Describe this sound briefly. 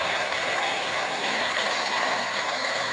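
Model trains running on the layout's track.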